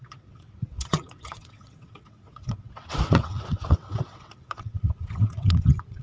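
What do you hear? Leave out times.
Water sloshing and lapping at the side of a small outrigger fishing boat, with scattered light clicks and knocks.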